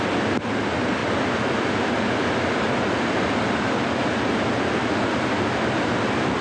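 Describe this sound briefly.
Floodwater pouring over a dam, a loud, steady rush of water.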